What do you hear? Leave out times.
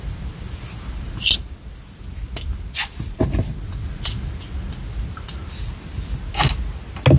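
Scattered clicks and rattles of a metal tool and small screws against plastic dashboard trim.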